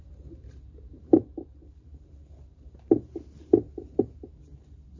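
A handful of short dull knocks over a steady low hum: one loud knock about a second in, then a quick cluster of four or five more a couple of seconds later.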